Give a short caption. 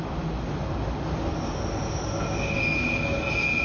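NStCM metre-gauge electric train running, heard from inside the passenger car as a steady rumble.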